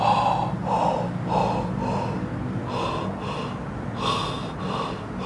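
A person gulping air in a run of short, sharp gasping breaths, about eight in quick succession.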